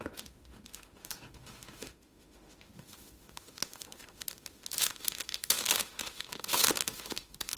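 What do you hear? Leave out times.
Wrapper of a basketball trading card pack crinkling and tearing as it is pulled open by hand.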